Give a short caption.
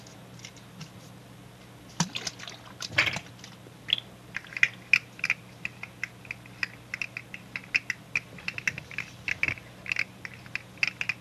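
Rapid, irregular plastic clicking and clacking of a small toy being worked in the hands.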